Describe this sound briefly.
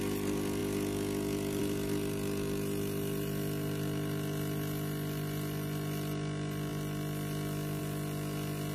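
Klarstein BellaVita espresso machine's pump humming steadily while it pushes water through the portafilter to brew coffee.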